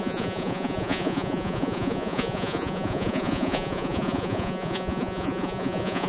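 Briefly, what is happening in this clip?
Steady, very high-pitched drone of a tropical insect chorus, with a few faint scattered clicks and snaps.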